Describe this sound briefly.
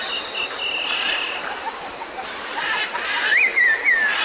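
Small birds chirping and whistling outdoors: scattered short calls and brief rising-and-falling whistles, over a faint steady hiss.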